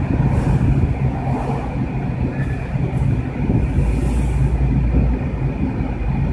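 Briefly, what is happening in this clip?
Car driving at steady speed on a paved road, heard from inside the cabin: a steady low rumble of engine and tyres, with a faint steady high whine above it.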